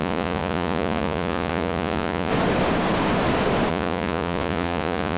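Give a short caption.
Whitewater river rapids rushing over rocks: a steady, loud, dense noise of churning water.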